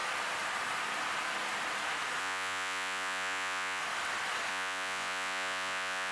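A model train running on its track: a steady rushing hiss of small wheels rolling on the rails, with a faint steady hum from the locomotive's motor.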